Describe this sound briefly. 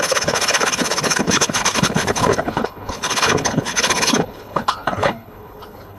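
Hacksaw cutting through the aluminium runners and risers of a sand-cast ball joint, fast steady sawing strokes.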